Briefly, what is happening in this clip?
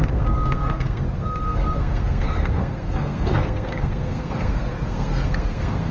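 Cat excavator's diesel engine running steadily under load, heard from inside the cab, as the hydraulic arm works.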